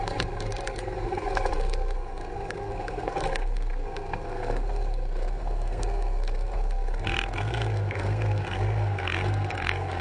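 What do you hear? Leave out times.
Yamaha SR400 single-cylinder four-stroke engine running on the move, heard through heavy wind and rain buffeting the bike-mounted camera.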